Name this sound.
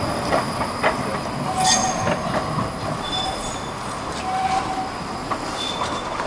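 tram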